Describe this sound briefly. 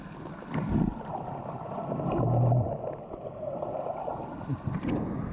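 Muffled underwater sound in a swimming pool: irregular bubbling and gurgling with scattered knocks as finned underwater-rugby players struggle for the ball and a scuba diver breathes out bubbles. Louder surges come and go, with faint steady tones underneath.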